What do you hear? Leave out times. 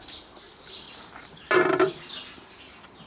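Small birds chirping and chickens clucking, with a few sharp knocks of firewood being handled and fed into a metal wood-burning stove.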